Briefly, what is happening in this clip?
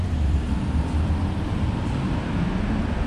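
Steady low rumble of city traffic, with some wind noise on the microphone.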